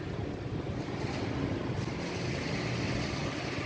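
Steady background noise with a constant low hum and no distinct events.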